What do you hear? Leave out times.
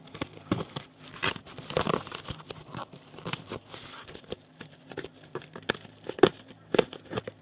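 Plastic bubble wrap handled close to the microphone. For the first part there is a run of separate sharp pops as bubbles burst.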